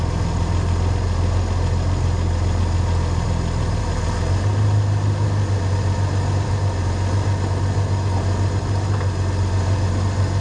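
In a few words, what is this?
car engine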